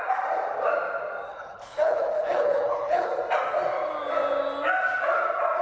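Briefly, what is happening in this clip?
Many shelter dogs barking at once in a kennel room with concrete-block walls: a loud, continuous din of overlapping barks and yips.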